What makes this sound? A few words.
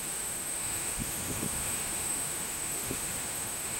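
cicada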